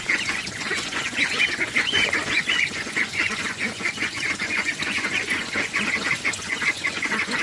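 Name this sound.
waterfowl flock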